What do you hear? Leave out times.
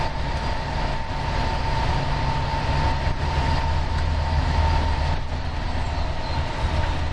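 Diesel locomotive under way, heard from its cab.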